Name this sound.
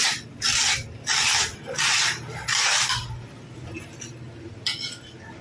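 rasping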